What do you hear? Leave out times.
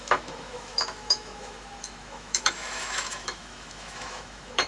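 Table being set: scattered clinks of cups and saucers placed on a table and knocks of chairs moved on a tiled floor, some clinks with a brief high ring.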